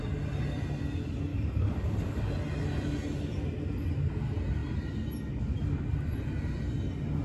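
Double-stack container train's well cars rolling past: a steady, loud rumble of steel wheels on rail.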